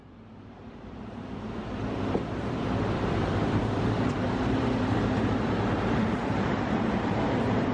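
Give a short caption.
Trackwork train of self-propelled track machines approaching.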